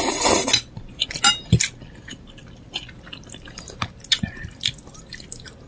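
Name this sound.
eating noodles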